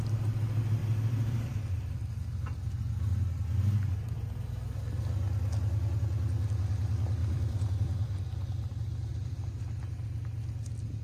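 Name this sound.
truck engine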